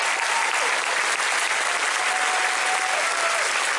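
Large audience applauding, steady and loud.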